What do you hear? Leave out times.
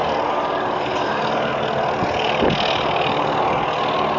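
Distant Cessna Citation X's turbofan engines running at low power as the jet turns onto the runway for takeoff, a faint steady whine and rush.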